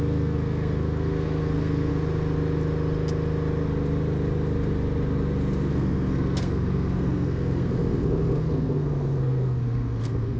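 Car engine running steadily while driving, its drone dropping a little in pitch about nine seconds in as the revs ease off.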